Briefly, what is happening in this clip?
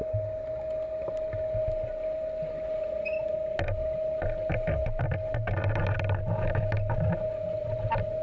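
Pool sound heard through a submerged action camera: a steady hum with irregular clicks and knocks from swimmers moving through the water.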